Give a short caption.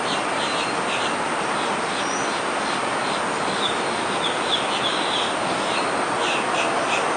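Outdoor morning ambience: a steady, even background rush, with birds calling over it in repeated quick runs of short, high notes.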